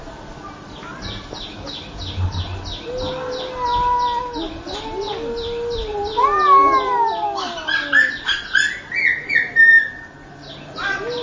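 Cats crying in long meows that glide up and down in pitch, against rapid high chirping at about four chirps a second.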